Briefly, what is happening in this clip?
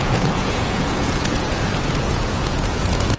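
Audio played as the sounds of Jupiter.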